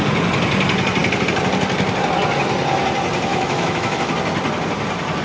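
Vehicle engine idling with a rapid, even rattle.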